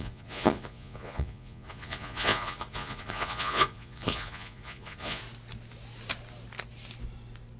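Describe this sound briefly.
Hands opening a cardboard hobby box of trading cards and pulling out its foil-wrapped packs: irregular crinkling and rustling of wrappers and cardboard, with scattered sharp clicks and knocks.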